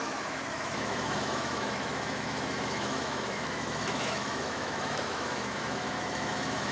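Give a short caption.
Wood-Mizer LT40 hydraulic bandsaw mill running steadily under load as its band blade cuts through a monkey puzzle log, with a few sharp clicks.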